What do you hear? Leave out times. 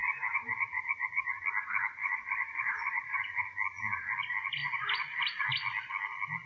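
Dense chorus of many frogs croaking at once, a continuous rapid pulsing with no break.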